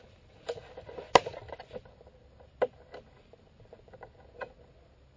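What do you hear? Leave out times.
Scattered clicks and light knocks of hand tools being handled against a sheet of aluminum, about half a dozen sharp ones with quiet between.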